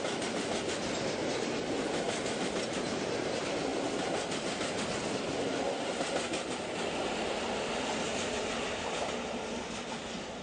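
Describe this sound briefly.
Freight train of covered wagons rolling past, its wheels clattering steadily over the rails.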